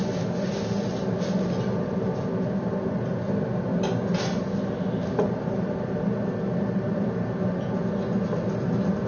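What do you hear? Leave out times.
A steady mechanical hum with several steady tones, and a few short knocks of a knife on a plastic cutting board as papaya is cut.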